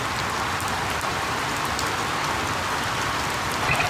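Steady rain falling: an even hiss of rain with scattered sharp ticks of single drops.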